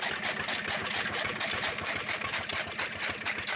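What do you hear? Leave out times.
Small stationary diesel engine running steadily with a rapid, even beat, driving a belt-driven chaff cutter that is chopping green fodder as it is fed in.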